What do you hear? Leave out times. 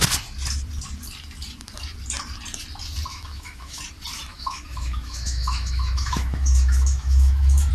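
Australian Kelpie lapping milk from a bowl: a steady run of quick, wet tongue clicks and splashes.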